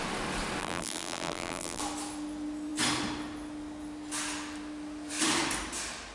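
Two-speed lift traction winch with a squirrel-cage motor running through a stop: a loud contactor clack about half a second in, then a steady motor hum with a few more relay clicks. A final heavy clack follows as the hum cuts off, and the machine runs down and fades, with the braking resistors softening the slowdown in one of the two compared runs.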